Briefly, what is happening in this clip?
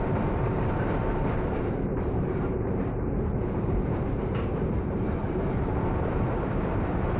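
R62A subway car running between stations: a steady rumble of wheels on rail.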